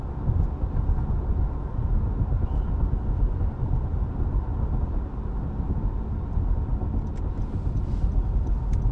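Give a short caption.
Steady low rumble of road and engine noise heard inside the cabin of a car driving along.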